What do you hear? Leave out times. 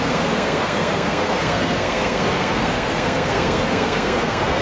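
Small woodland waterfall cascading over rocks: a steady rush of falling water.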